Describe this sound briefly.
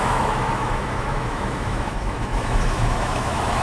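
Steady road noise inside a moving car: tyre and engine rumble with a broad rush, picked up by a dash cam behind the windscreen.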